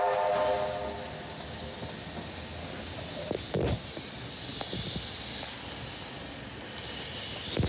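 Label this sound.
steam locomotive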